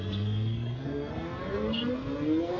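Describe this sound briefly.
McLaren 765LT's twin-turbo V8 accelerating.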